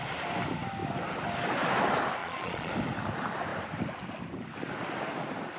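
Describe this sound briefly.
Small waves washing up on a sandy beach.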